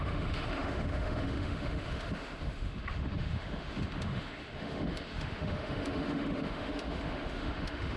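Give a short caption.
Wind rushing over the microphone of a mountain bike riding a dirt singletrack trail, with the bike rattling and knocking over bumps and a faint steady hum underneath.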